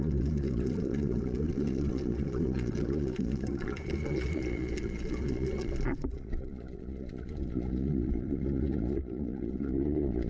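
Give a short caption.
Underwater sound picked up through a GoPro housing on a scuba dive: a steady low rumble of water and exhaled bubbles.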